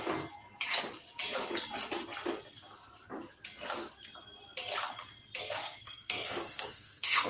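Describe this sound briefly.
Water poured into a hot steel kadai of spiced potatoes and peanuts sizzles loudly.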